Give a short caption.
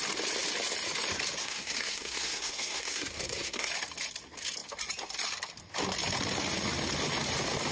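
Twin-shaft industrial shredder running under load, its cutter discs crushing refrigerator plastic, foam and metal with loud, continuous cracking and crunching.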